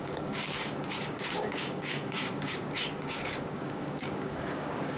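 Metal spoon scraping the flesh off a piece of watermelon rind: a quick run of short raspy scrapes, about three or four a second, then a single click about four seconds in.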